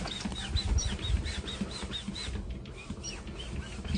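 Hand air pump working fast to inflate a gym ball, about four or five strokes a second, each stroke a hiss of air with a short high squeak. The pumping breaks briefly about three seconds in.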